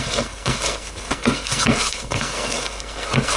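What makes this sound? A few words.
paper towel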